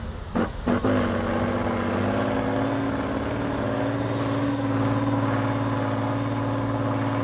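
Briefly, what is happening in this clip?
Heavy off-road trial truck's diesel engine running and revving.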